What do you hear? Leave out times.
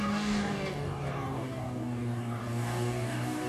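Citroën 3CV race car engines running. One note swoops down.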